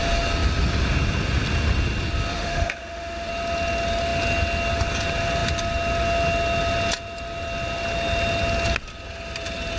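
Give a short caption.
UH-1Y Venom helicopter heard from inside its open cabin in flight: steady rotor and turbine noise with a high transmission whine.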